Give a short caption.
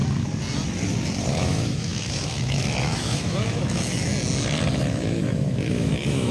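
Several dirt bike engines running and revving, their pitch rising and falling as the riders accelerate and ease off, with crowd voices underneath.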